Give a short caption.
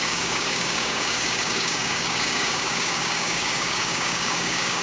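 Tractor engine running under load while driving a rear-mounted stone crusher through stony ground, a loud, steady mechanical din.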